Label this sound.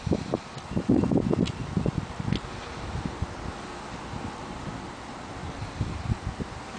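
outdoor ambience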